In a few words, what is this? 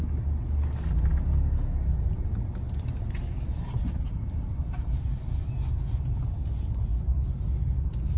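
car interior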